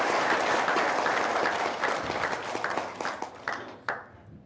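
Audience applauding, dying away over about four seconds with a few last scattered claps.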